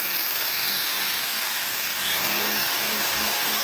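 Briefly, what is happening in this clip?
Electric motor and geared drivetrain of an Arrma Granite RC monster truck whining at full throttle with the wheels spinning freely.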